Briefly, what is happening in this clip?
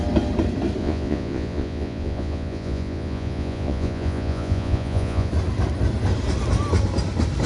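Freight train tank cars rolling past: steel wheels rumbling steadily on the rails, with the clickety-clack of wheels crossing rail joints.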